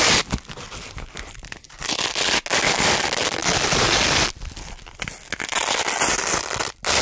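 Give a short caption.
Velcro hook-and-loop strips being pulled apart by hand again and again.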